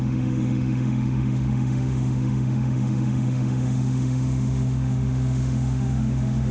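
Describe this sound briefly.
Kubota LX2610 compact tractor's three-cylinder diesel engine running steadily while working the front loader in gravel.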